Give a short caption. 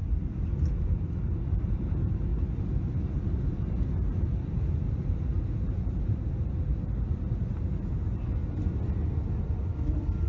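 Jet airliner cabin noise during the landing rollout, heard inside the cabin: a loud, steady low rumble from the runway and engines.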